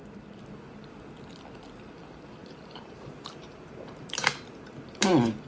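A person chewing a mouthful of pasta and bread close to the microphone, with soft wet mouth clicks. About four seconds in there is a sharp smack, then a short hum that slides down in pitch near the end.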